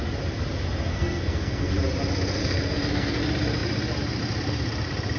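A motor vehicle engine idling steadily, a continuous low hum.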